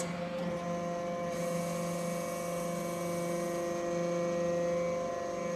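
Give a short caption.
Hydraulic metal-chip briquetting press running: a steady hum from its hydraulic power unit, broken by a few clanks and knocks as the ram cycles and briquettes are pushed out.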